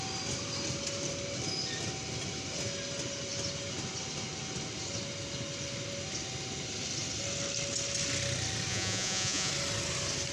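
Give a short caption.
A KAI passenger train, diesel-electric locomotive and coaches, passes close by at speed.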